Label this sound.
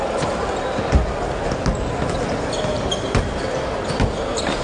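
basketball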